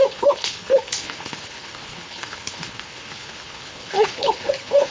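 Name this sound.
animal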